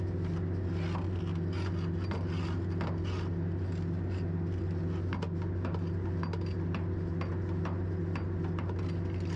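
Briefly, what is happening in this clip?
Farm machine's diesel engine running at a steady speed throughout.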